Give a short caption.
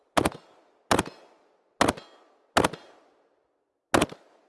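BCM Jack Carbine, a 5.56 mm AR-15 with a 14.5-inch barrel and compensator, fired semi-automatically.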